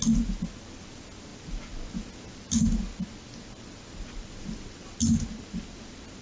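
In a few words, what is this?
computer mouse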